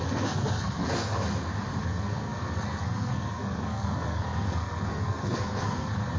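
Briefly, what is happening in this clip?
Running noise of a train heard from inside a carriage: a steady low rumble of the wheels on the track, with scattered short clicks as the wheels pass over rail joints.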